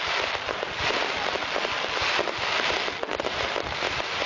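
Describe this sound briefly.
Fireworks display.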